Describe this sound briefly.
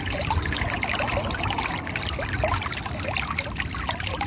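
Shallow stream trickling and gurgling over rounded stones, a steady babble made of many small splashes.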